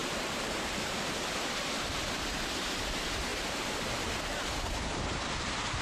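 Steady rush of a small waterfall: water falling and splashing.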